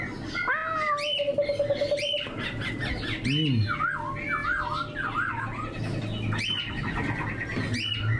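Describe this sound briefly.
Caged songbirds calling over one another in loud, whistled notes.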